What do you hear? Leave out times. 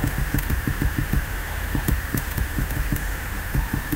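Computer keyboard keys tapped in a rapid, uneven series of light clicks, over a low steady hum.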